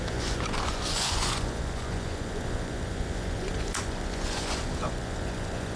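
Brief rustling of clothing and gear as a player moves inside a small plywood hut, loudest about a second in, with one sharp click just before the middle.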